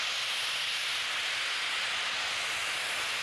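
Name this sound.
steam locomotive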